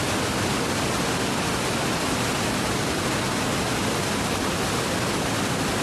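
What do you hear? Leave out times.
Trümmelbach glacier-meltwater falls rushing and churning through a carved rock chute: a loud, steady, even roar of white water.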